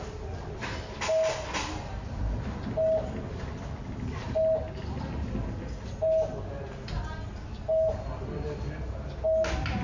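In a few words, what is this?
patient monitor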